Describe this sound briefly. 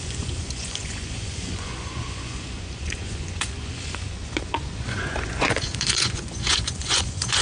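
Pork sizzling in a metal pan over a wood campfire as liquid is poured from a can onto the hot meat.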